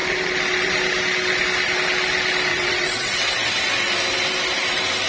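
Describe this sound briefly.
Sawmill band saw running steadily as its blade rips a large teak log lengthwise.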